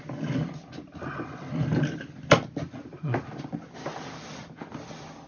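Plastic Hozelock hose reel being handled and swung round on a cardboard floor: scraping and rubbing with a few knocks, the sharpest about two and a half seconds in.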